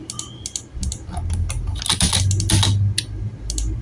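Computer keyboard keys and clicks being struck while entering drawing commands: scattered single taps, with a quick run of keystrokes a little past the middle.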